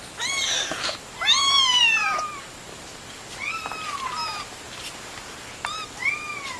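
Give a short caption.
Two-week-old nursing kitten mewing repeatedly, about eight short, high calls that rise and fall in pitch.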